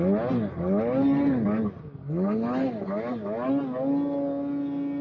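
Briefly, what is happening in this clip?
Ski-Doo snowmobile engine revving up and falling back again and again as the throttle is worked through deep powder.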